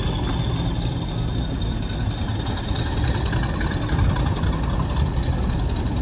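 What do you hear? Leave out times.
Class 40 diesel-electric locomotive D345's English Electric 16-cylinder engine working under power as it draws the train away, heard from an open carriage window: a heavy low rumble with the turbocharger's whistle rising steadily in pitch as the train picks up speed.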